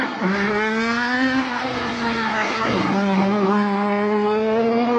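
Citroën C2 VTS hillclimb race car's four-cylinder 1.6-litre engine at high revs as the car approaches and passes. The pitch climbs through each gear, with quick upshifts about half a second in, about three seconds in and near the end.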